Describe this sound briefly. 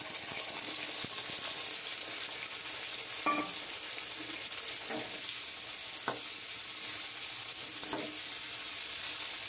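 Food sizzling steadily in hot oil in a pan while it is stirred, with scattered short scrapes and knocks of the spatula against the pan.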